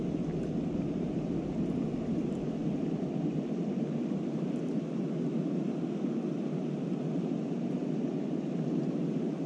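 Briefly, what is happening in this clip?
Steady rush of a flowing river, an even, unbroken noise.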